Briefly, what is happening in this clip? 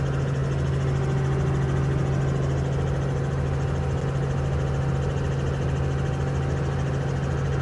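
Helicopter cabin noise in level flight: the engine and rotor make a steady, loud drone with a strong, unchanging low hum.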